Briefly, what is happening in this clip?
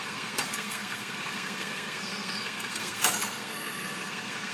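Tow truck's engine idling steadily while the tow gear is hooked up, with a few sharp knocks.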